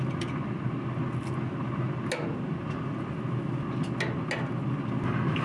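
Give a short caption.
Pellet grill's fan running with a steady low hum, while metal tongs click sharply against the grill grates as chicken fillets are laid down, about seven clicks.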